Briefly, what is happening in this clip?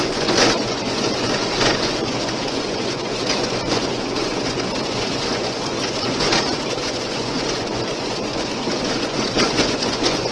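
Car tyres rolling on a gravel road, heard from inside the car: a steady hiss of gravel under the wheels.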